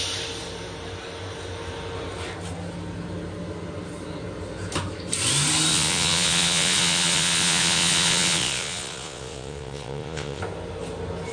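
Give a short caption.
Restroom of a moving Metro-North M7 electric railcar: the train's steady running hum and rumble.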